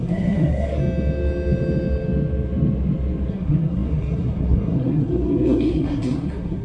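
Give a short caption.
SMRT C751B metro train running on elevated track, heard inside the car: a steady rumble of wheels on rail with electric whine tones from the traction equipment.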